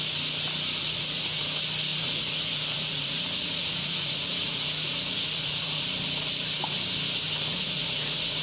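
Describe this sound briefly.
Steady, loud high-pitched chorus of cicadas in the surrounding trees, unbroken throughout, with a faint low hum underneath.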